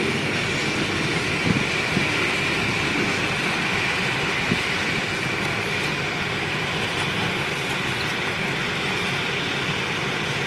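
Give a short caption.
CSX hopper cars of a freight train rolling past, a steady rumble of steel wheels on rail with a few sharp clacks along the way.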